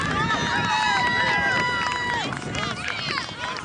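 Sideline spectators shouting and cheering, many voices at once, with one voice holding a long yell for about two seconds in the first half.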